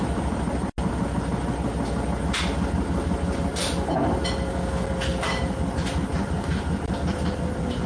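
Hotpoint NSWR843C front-loading washing machine running its wash, the drum turning with laundry and water inside: a steady low rumble and rhythmic churning, with a few sharp knocks as items strike the drum.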